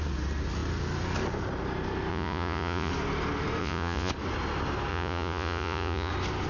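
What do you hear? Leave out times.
Quad bike (ATV) engine running at varying revs as it drives along a trail.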